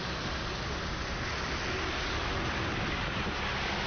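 Steady driving noise of a vehicle on a wet road: a low rumble under a hiss of tyres on wet tarmac.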